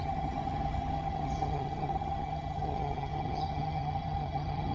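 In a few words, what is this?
station bell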